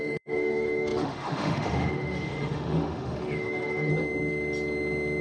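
Electric fuel pump of a Yanmar 4JH5E marine diesel running with the ignition on and the engine not yet started, priming fuel through the filter: a steady electric hum with a thin high whine over it. It cuts out sharply for a moment about half a second in, and the hum drops away for a couple of seconds in the middle before coming back.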